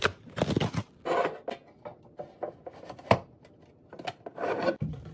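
Cardboard dryer-sheet box being torn open along its perforated tab: a run of irregular tearing and rasping crackles, with one sharp snap about three seconds in.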